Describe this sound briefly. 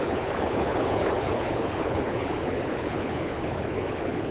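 Ocean surf: large waves breaking and washing in as a steady rush of water.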